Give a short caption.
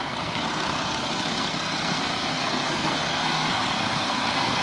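Rotary surface cleaner on a hot-water pressure washer working over wet pavers: a steady hiss of high-pressure spray from under its hood, over the pressure washer's running engine, with a thin steady high whine. It grows gradually louder.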